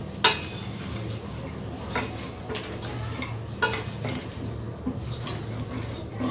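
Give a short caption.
Black plastic spatula stirring pumpkin pieces in a stainless-steel pot, knocking and scraping against the pot's side at irregular intervals, over a low steady hum.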